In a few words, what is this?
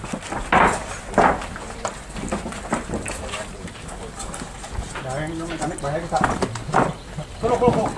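wooden dock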